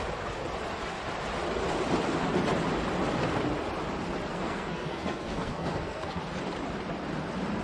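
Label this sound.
sea waves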